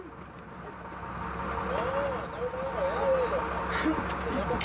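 A boat's engine running steadily under way, with people calling out over it.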